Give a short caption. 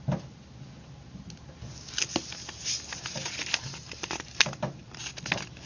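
A sheet of paper being handled, folded and creased by hand into a paper airplane: irregular rustling and crinkling with scattered taps and scratchy creasing strokes, busiest in two stretches.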